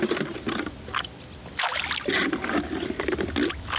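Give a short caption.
Irregular knocks and clatters with bouts of water splashing around a small boat on a lake.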